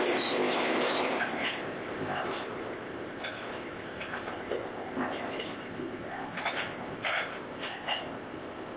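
Forks and cutlery clinking against plates and dishes in a series of short, scattered clicks during a meal. A louder, steady rushing noise of unclear source runs at the start and cuts off about one and a half seconds in.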